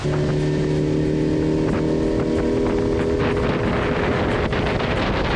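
Outboard motor of a Bass Tracker bass boat running steadily at speed, with wind and water noise rushing over it.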